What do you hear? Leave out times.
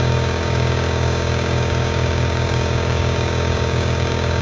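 Compressor nebulizer running steadily: its air compressor makes a constant hum with overtones over an even hiss.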